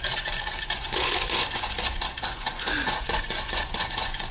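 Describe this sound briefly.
Battery-powered robotic dog coin bank running.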